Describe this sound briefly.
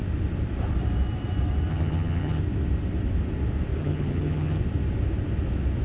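Steady cabin noise inside a Boeing 787-8 Dreamliner descending on approach to land: a deep, even rumble of the engines and rushing air.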